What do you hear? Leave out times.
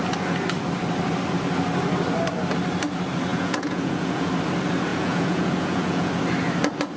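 Busy street-food kitchen ambience: a steady hum with murmured background voices, broken by scattered sharp knocks and clanks a few times.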